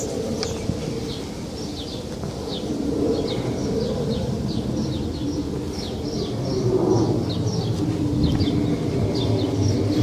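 Small birds chirping over and over, short high chirps that slide down in pitch, over a steady low rumble of background noise.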